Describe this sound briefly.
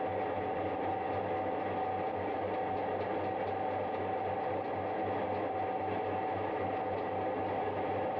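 Electric meatball-forming machine running steadily as it extrudes meatballs: a loud, even motor hum with a steady high whine held over it.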